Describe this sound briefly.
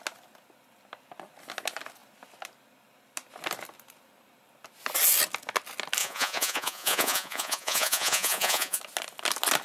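Foil-lined potato chip bag crinkling loudly as it is handled and pulled open.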